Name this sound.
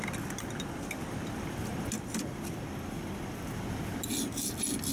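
whetstone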